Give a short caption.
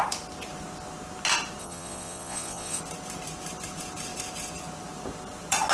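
A metal flour sifter clinking against the rim of a glass mixing bowl as flour and cocoa are sifted into cake batter.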